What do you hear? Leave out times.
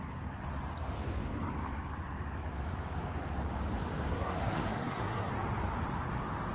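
Road traffic on a multi-lane street.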